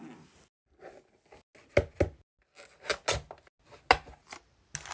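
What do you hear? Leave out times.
Hands handling a hard-shell carrying case as it is opened: scattered sharp clicks and knocks.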